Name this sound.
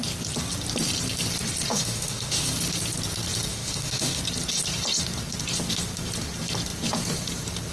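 soldering iron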